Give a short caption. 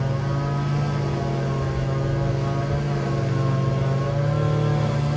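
A steady low droning hum from a motor or engine, its pitch drifting slightly up and down.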